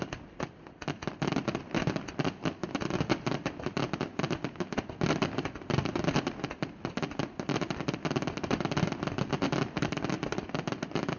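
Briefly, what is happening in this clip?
Aerial firework shells of a pyrotechnic display, bursting in rapid overlapping succession.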